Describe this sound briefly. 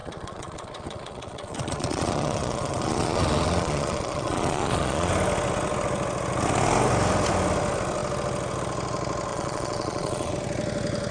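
1949 Harley-Davidson Hydra Glide's Panhead V-twin idling with a little tapping noise out of the rear cylinder, shortly after a cold start.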